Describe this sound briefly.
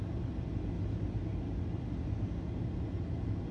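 Steady in-flight cabin noise of a Boeing 737-800 heard from a front-row seat: a constant low rush of airflow and engine drone with a faint steady hum, unchanging throughout.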